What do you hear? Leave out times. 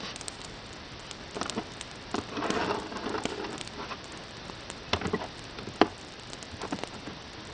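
Scattered small clicks and taps with brief rustling over a steady hiss: the handling sounds of a hand moving close to the dollhouse and camera.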